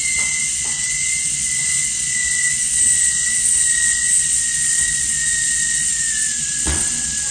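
High-speed dental handpiece with a 330 bur cutting a cavity preparation into a molar: a steady high whine over a hiss, sinking slowly in pitch, that stops near the end.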